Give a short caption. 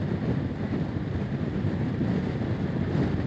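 Steady wind rushing over the microphone of a Suzuki motor scooter riding at speed on the open road, with the scooter's engine and tyre noise underneath.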